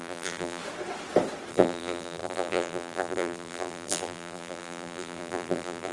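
Handling of a scissor-arm microphone stand's plastic mic clip: scattered small clicks and knocks as the clip is turned and worked in the hands, with a brief thin high ring about one and a half seconds in.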